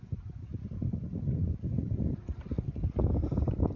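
Wind buffeting the microphone in rough, irregular gusts, louder from about a second in and strongest near the end.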